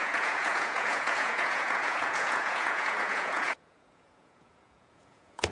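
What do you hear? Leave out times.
Applause from the hall after a point in a table tennis match.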